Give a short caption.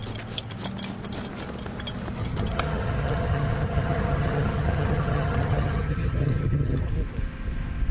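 A vehicle engine running steadily.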